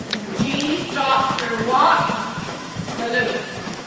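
A horse's hoofbeats at a jog, quiet and irregular, under faint voices.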